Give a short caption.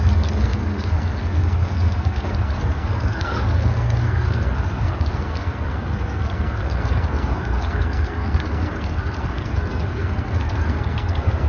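Oil sizzling and crackling steadily in a cast iron frying pan as food fries, over a low hum.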